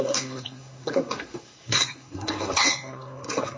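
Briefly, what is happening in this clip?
A steel spoon stirring chicken pieces and masala in an aluminium pot, scraping and knocking against the metal sides in irregular clatters.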